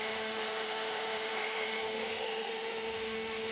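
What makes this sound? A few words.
mixer grinder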